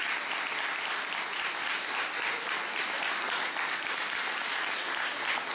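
Audience applauding: many hands clapping in a steady, even stream.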